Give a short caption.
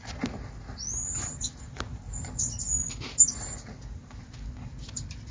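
Mongolian gerbils squeaking.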